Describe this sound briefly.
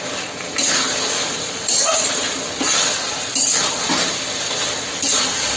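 Mutton and spice masala sizzling in oil in a kadai while a metal spatula stirs it.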